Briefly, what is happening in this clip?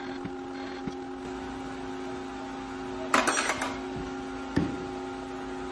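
Steady electrical hum of a vertical machining center standing idle between jobs, with scattered metallic clicks and clanks from the fixture and rotary-axis hardware being handled.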